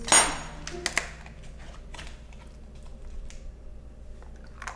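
Plastic drink bottle cap being twisted open: a short, loud crackle as the seal breaks, then a couple of sharp clicks and faint handling ticks.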